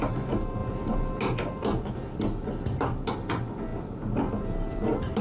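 Electrical cables and small plastic parts being handled by hand, making irregular sharp clicks and light knocks.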